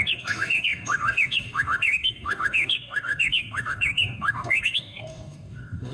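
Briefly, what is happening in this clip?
White-rumped shama singing.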